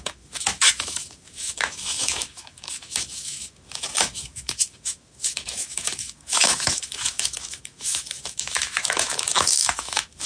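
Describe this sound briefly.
Clear polypropylene postcard sleeve crinkling and rustling in the hands, with cardboard sliding against the plastic, in irregular close-up handling noises.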